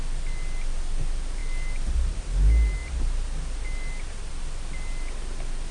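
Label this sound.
turn signal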